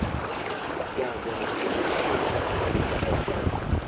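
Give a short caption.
Water washing at the shoreline with wind buffeting the microphone.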